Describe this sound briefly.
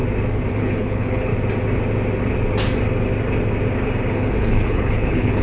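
Solaris Urbino 18 articulated city bus running, heard from inside the cabin.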